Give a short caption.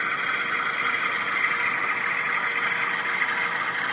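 HO-scale model diesel locomotive running with a train, its DCC sound decoder giving a steady diesel engine sound over the rolling of the wheels on the track.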